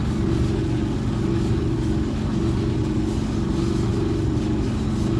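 Steady low hum of room ventilation, unchanging throughout.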